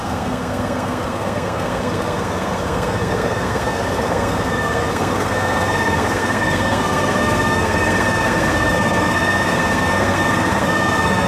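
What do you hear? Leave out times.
A BR Class 45 'Peak' diesel locomotive drawing slowly up alongside behind its coaches and coming to idle, its engine drone growing steadily louder with a steady high whine.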